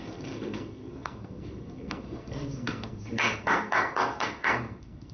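One person clapping hands, about six quick claps in a row a little past the middle.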